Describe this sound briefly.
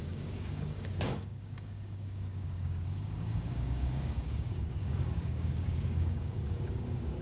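Angkot minibus engine heard from inside the cabin, pulling away and running up through the gears, its low hum growing stronger.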